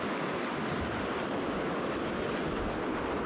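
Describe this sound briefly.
River water rushing steadily over rocks, an even, unbroken rush.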